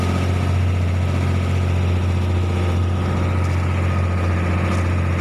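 Outrigger fishing boat's engine running steadily, a loud, even low drone with a fast regular pulse.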